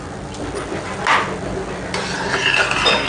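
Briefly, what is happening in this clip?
A metal ladle stirring a thick, watery rice-and-lentil mixture in a pressure cooker pot.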